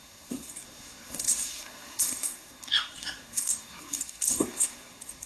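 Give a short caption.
Soft scattered thumps and light clicking and jingling as kittens pounce and bat at a pompom toy, with a few brief high chirps in between.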